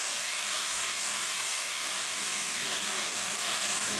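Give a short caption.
Land Rover Discovery engine running at low revs as the 4x4 wades through a shallow river, over the steady rush of flowing water.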